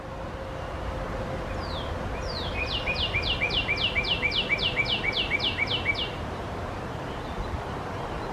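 Male northern cardinal singing: two slow down-slurred whistles, then a quick run of about a dozen down-slurred notes at roughly four a second, over a low steady background rumble.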